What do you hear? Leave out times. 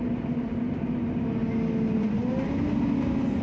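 Turbocharged MAN E2876 CNG engine of a MAN Lion's City bus, heard from inside the cabin. The engine note rises and falls several times as the bus pulls through traffic.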